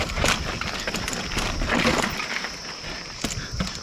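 Footsteps on a rough outdoor path: irregular scuffs and knocks of shoes on dirt and stone, with low wind rumble on the microphone.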